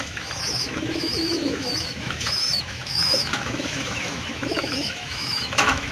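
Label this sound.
pigeon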